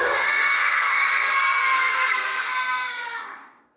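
A group of children shouting together in one long, held cheer that sinks slightly in pitch and fades out about three and a half seconds in.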